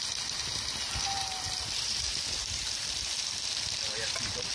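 Meat frying in a pan, a steady sizzle with scattered small pops of fat and one sharp pop near the end.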